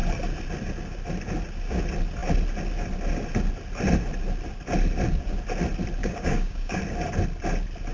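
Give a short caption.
Muffled water sloshing and slapping against a Sunfish sailboat's hull under sail, with a steady low rumble and irregular knocks, picked up by a camera mounted on the boat.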